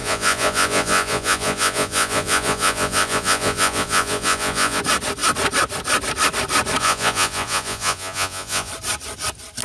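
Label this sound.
hand saw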